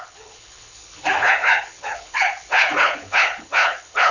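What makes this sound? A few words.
dog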